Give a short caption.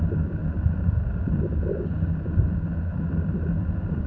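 Diesel locomotives of a Portland and Western freight train running toward the listener, a steady low engine rumble that grows slightly louder as the train draws near.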